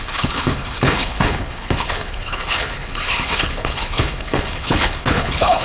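Irregular knocks and clatter of roof tear-off: old shingles and ridge cap being pried up and loosened on the roof, a sharp knock roughly every half second.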